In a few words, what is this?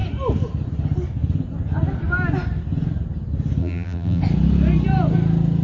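voices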